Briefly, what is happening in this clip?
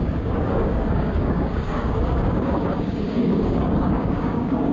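Strong wind buffeting the microphone over the rush of choppy water and the boat's churning wake, with an outboard motor running underneath at trolling speed. The low rumble swells louder now and then.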